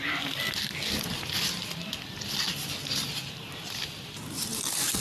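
Digging in damp soil: scattered crunches and scrapes of a tool breaking earth, with a louder cluster of strikes about four and a half seconds in.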